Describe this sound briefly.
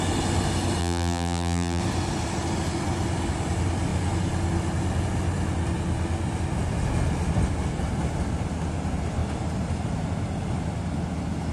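Maxxi NDR 102L rice combine harvester running while it harvests.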